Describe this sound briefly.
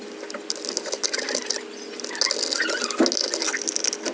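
Hands handling the plastic parts of an ultrasonic humidifier: scattered small clicks, taps and rubbing of hard plastic pieces and cable at irregular times, a few sharper knocks among them.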